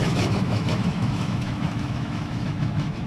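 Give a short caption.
Family roller coaster train rolling along its steel track: a rumble that swells as the train passes close.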